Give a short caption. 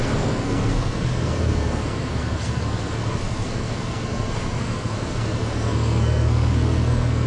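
Cummins ISL diesel engine and driveline of a 2009 New Flyer D40LFR transit bus, heard on board while it drives.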